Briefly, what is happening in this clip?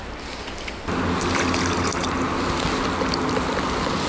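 Wind buffeting the microphone beside rippling lake water.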